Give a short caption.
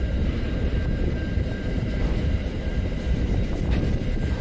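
A long freight train's wagons rolling past.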